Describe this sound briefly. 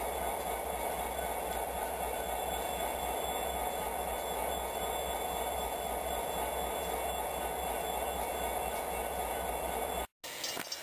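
Freight train led by two EMD SD60M diesel locomotives passing, engines and wheels rumbling steadily.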